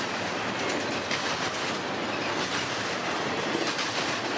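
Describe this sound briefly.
Container and double-stack well cars of a freight train rolling past close by.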